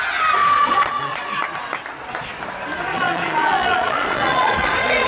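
Parents and children calling out and chattering in an echoing gym during a kids' indoor soccer game, with a few sharp knocks of the ball being kicked about one to two seconds in.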